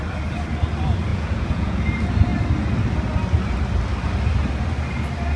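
Steady low rumble of indoor background noise with faint voices in the distance.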